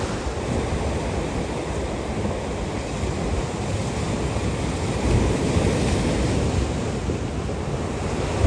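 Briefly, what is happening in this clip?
Rough storm sea: heavy surf surging and breaking against harbour sea walls and rocks, with gusting wind buffeting the microphone.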